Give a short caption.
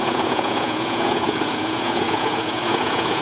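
Eschlböck Biber 92 drum wood chipper running under load, chipping a log: a loud, dense, continuous machine din. A humming tone in it wavers.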